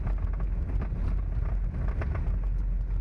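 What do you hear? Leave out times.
Velomobile rolling along an unpaved gravel trail: a steady, loud rumble inside the shell with a running patter of small ticks from the tyres on the loose surface.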